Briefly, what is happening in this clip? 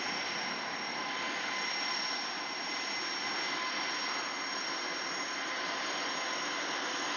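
Boeing E75 Stearman biplane's radial engine running at takeoff power as the plane rolls, lifts off and climbs away.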